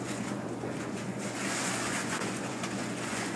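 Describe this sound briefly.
Plastic bread bag rustling faintly and intermittently as bread is taken out of it, over a steady low hum.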